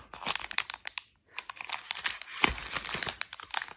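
Plastic wrapping of baby wet-wipe packs crinkling as the packs are handled, in two stretches of dense crackling with a short break about one and a half seconds in.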